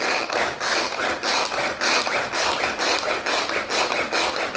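Knife chopping an onion on a cutting board: a quick, even run of strokes, about three or four a second.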